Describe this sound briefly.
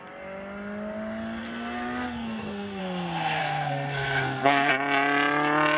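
A car engine driven hard around a circuit, its pitch climbing and dropping several times as it accelerates and lifts off, growing louder as it comes closer.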